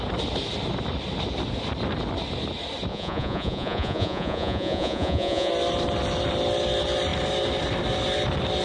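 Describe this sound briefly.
Loud, steady wind rush and rail running noise at the open window of a moving passenger coach.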